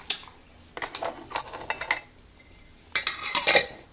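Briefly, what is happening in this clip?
Biting into and chewing a crunchy Vlasic bread and butter pickle spear: scattered crisp crunches and wet chewing sounds.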